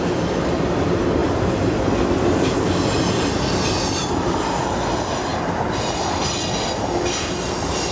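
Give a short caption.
Freight train of tank cars and autorack cars rolling past close by: steel wheels rumbling and clattering on the rails.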